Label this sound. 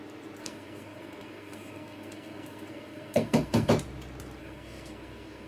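knock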